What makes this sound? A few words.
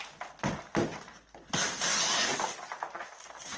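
hammer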